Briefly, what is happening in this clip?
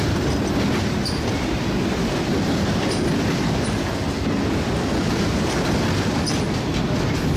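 Freight cars of a long CSX mixed freight rolling past: a steady, loud rumble of wheels on rail, with scattered clicks as wheels cross rail joints.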